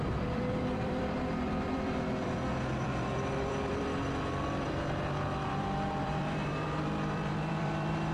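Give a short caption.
BMW E46 325ti Compact's 2.5-litre straight-six engine under load, heard from inside the cabin, its pitch rising slowly as the car accelerates.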